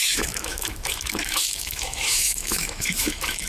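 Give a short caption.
Close-miked mukbang eating sounds: noodles being slurped and chewed wetly.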